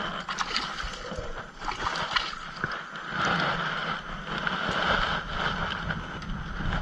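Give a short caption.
Water splashing and sloshing mixed with rustling and clicking handling noise, as a hooked crappie is brought in and lifted from the water.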